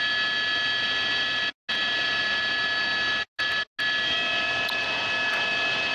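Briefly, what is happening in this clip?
News helicopter engine and cabin noise: a steady hiss carrying a high whine of several pitches.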